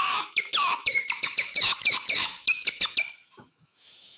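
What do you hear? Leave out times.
Otters calling: rapid, high-pitched chirps and squeaks in long runs, broken by a few short pauses.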